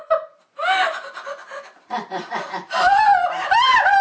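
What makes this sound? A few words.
laughter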